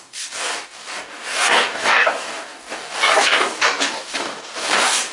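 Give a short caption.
A rolled sheet of thin wood ceiling paneling scraping and sliding against the inside of a tall cardboard box as it is pulled up and out.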